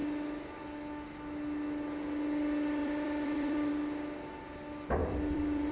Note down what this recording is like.
A boat entering in the Varennes-Sur-Seine sluice. In first, the doors opening, after the boat, and at the end the doors closing. The boat is called Odysseus. Shipmasters are Françoise and Martial.